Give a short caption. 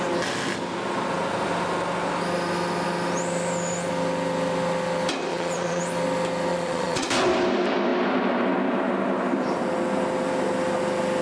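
A 500-ton hydraulic press's pump runs with a steady, loud hum while the ram crushes a stack of plywood. Four sharp cracks come as the compressed plywood bursts apart.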